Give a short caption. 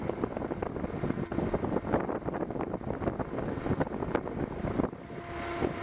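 A steady machine hum with one constant low pitch and its overtones over a rushing noise.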